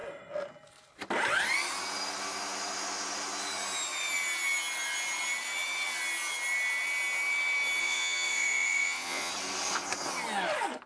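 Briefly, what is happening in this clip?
A Milwaukee cordless sliding miter saw winds down after a crosscut.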